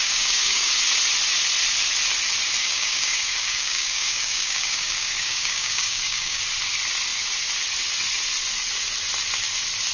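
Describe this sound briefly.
Chicken and vegetable kabab skewers sizzling in hot oil on a flat iron tawa.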